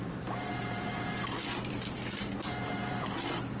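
Star receipt printer printing a customer's receipt: two stretches of steady motor whine about a second each, with a few sharp clicks between them.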